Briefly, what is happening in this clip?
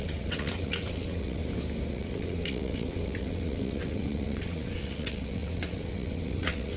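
Steady low background hum with scattered clicks and clacks of plastic toy trucks and a toy excavator being picked up and handled.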